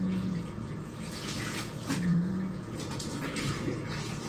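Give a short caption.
Clothes being hand-washed in a plastic basin of soapy water: irregular sloshing, splashing and squelching as wet fabric is scrubbed and lifted.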